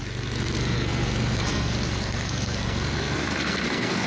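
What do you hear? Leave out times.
Hanomag-Henschel F45's non-turbo 2.8-litre four-cylinder diesel idling, just caught after a hard cold start that needed long glow-plug preheating.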